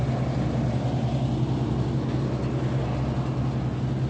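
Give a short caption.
Dragão coffee ground-collector (recolhedora) working a coffee row, its machinery running with a steady low hum.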